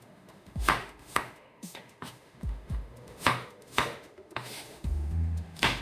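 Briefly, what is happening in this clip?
Chef's knife chopping shallots, garlic and red chilli on a bamboo cutting board.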